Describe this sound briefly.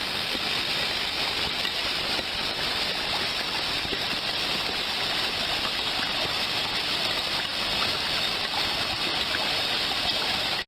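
Water pouring in a thin stream from a stainless steel tray into a water-filled ultrasonic tank, giving a steady splashing hiss.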